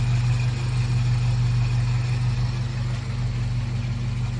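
Toyota 20R 2.2-litre four-cylinder engine idling steadily with the hood open.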